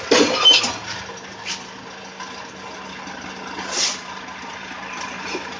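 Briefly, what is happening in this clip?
Concrete block press machine at work.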